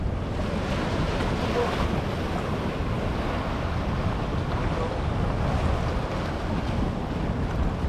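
Wind buffeting the microphone in a steady low rumble, over waves washing against the jetty's rocks.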